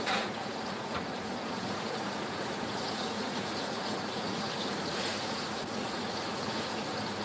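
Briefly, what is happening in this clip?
Flour-coated chicken back pieces deep-frying in a pot of hot oil: a steady sizzle.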